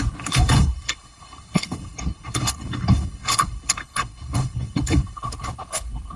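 Clicks and scraping of removal tools in the side slots of a Ford Focus Mk2's factory head unit, with plastic clicks and rattles as the unit is unclipped from the dashboard. A cluster of louder clicks comes about half a second in, followed by scattered lighter clicks and taps.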